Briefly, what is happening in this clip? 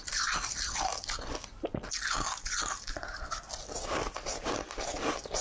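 Close-miked biting and chewing of frosted pink ice balls: dense, rapid crunching and crackling, one bite after another.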